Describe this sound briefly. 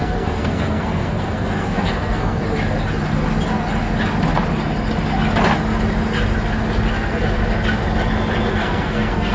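Manual pallet jack with a loaded wooden pallet being pulled along a station platform: its wheels rolling and rattling continuously, with scattered small clicks over a steady low hum.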